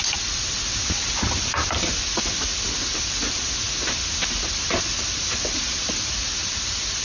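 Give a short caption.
Steady hiss of the graffiti-removal robot's paint spray gun, starting suddenly as it is switched on.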